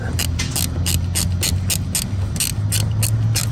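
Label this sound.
ratchet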